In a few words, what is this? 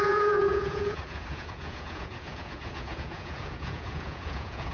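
steam locomotive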